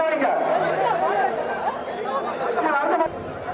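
Speech only: several men's voices talking over one another amid crowd chatter, dropping in level briefly near the end.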